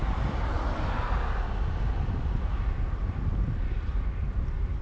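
Wind buffeting a bike-mounted action camera's microphone while riding along a smooth paved cycle path, a steady low rumble, with a rushing sound that swells and fades over the first two or three seconds.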